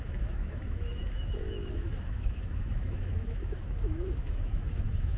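A pigeon cooing in short low phrases, three times, over a steady low rumble.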